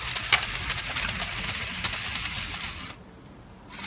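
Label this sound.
toy motor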